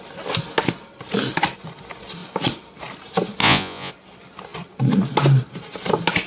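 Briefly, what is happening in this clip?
Angel oracle cards being shuffled by hand, a quiet run of irregular clicks and flicks of the card edges.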